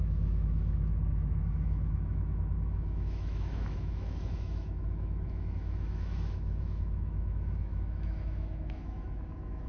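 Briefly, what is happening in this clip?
2019 Acura NSX's twin-turbo V6 running while parked, heard from inside the cabin.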